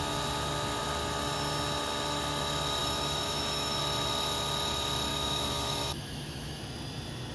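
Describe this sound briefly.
Radio-controlled scale helicopter hovering low, its rotor and motor giving a steady whine with several fixed tones.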